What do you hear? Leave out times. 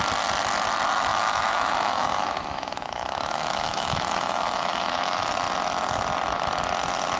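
The engines and propellers of a four-engine radio-controlled B-17 scale model running at low throttle as it taxis, a hum that grows louder as it comes closer.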